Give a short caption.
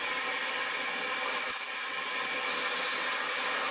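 Power tool running with a rubbing, scraping sound of work on the piece, over a steady machine tone.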